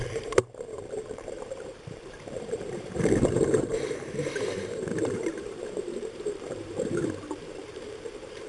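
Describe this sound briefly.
Underwater sound from a scuba dive: a diver breathing through a regulator.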